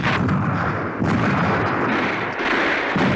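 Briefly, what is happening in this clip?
A battery of field guns firing rapid fire, with shells bursting: many overlapping booms and cracks merging into a continuous rumble.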